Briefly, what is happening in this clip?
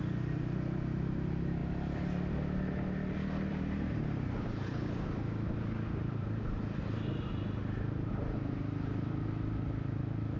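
Yamaha XSR155 single-cylinder engine running under way through a DIY exhaust.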